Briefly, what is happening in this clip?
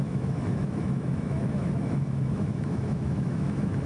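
Cabin noise aboard an Embraer ERJ-145 on final approach: a steady, loud rush of airflow and the rear-mounted turbofan engines.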